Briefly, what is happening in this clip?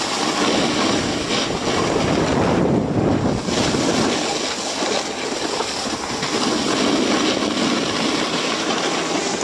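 Steady rushing noise inside a moving ski-resort gondola cabin, with small rattles and knocks throughout.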